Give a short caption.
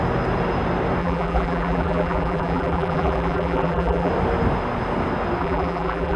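CN diesel freight locomotive approaching with its engine running, a steady low rumble with train noise.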